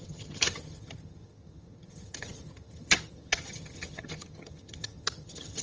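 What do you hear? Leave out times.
Tear & Tape adhesive tape being pulled off its roll, torn and pressed onto a clear plastic window sheet: soft rustling and crinkling of the plastic with scattered sharp clicks and brief tearing sounds.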